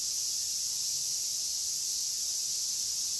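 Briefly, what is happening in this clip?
A dense chorus of summer insects buzzing steadily at a high pitch.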